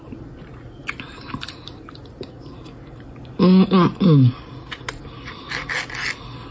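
A person chewing a mouthful of rice with soft mouth clicks and smacks. About three and a half seconds in comes a loud two-part hummed "mmm-mm" through closed lips, falling in pitch.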